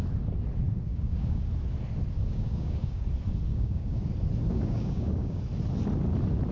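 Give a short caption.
Wind buffeting the microphone over the rush of water along the hulls of an F-27 trimaran sailing at about eight knots; a loud, steady rumble with no engine running.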